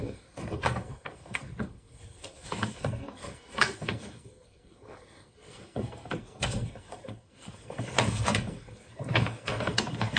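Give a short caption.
Basset hound with its head inside a plastic bag of dry dog food, eating straight from it: the bag crinkles and the kibble crunches in an irregular run of crackles and clicks.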